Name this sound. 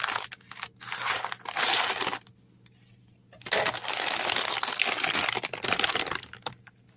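chip bag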